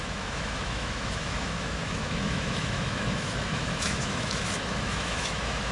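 Wind noise on the microphone over the steady wash of surf breaking against a rocky shore.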